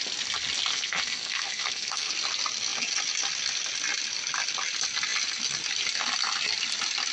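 Heavy rain falling on brick paving and walls: a steady hiss thick with the patter of countless drops.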